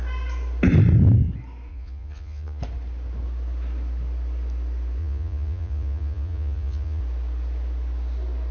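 Steady low hum of the pulpit sound system, broken about a second in by one loud low thump, then a few light clicks and rustles of paper sermon notes being handled at the pulpit.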